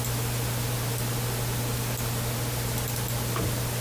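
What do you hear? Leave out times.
Computer mouse clicking: faint scattered clicks.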